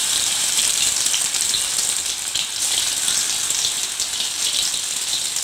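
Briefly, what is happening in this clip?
Banana-flower vada balls deep-frying in hot oil, with steady sizzling and crackling.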